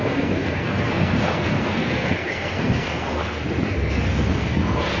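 Container freight train's wagons rolling past close by: a steady, loud rumble and clatter of steel wheels on the rails.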